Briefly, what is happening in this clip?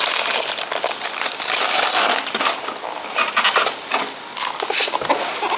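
Plastic packaging bags crinkling and rustling as parts are unwrapped and handled, with scattered light clicks and knocks.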